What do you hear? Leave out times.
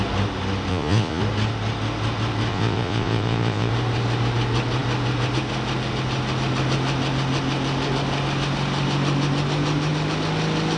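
A Limited Pro Stock pulling tractor's turbocharged diesel engine revs up under load.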